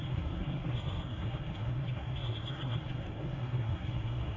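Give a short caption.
Bald eagles giving faint high trilling calls.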